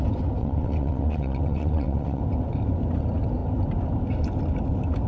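Steady low rumble inside a car's cabin, with a few faint ticks.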